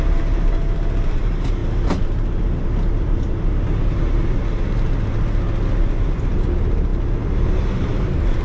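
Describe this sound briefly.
A truck's diesel engine runs steadily, heard from inside the cab while the truck is driven at low speed. It makes a continuous low drone with a faint tone above it that wavers slightly.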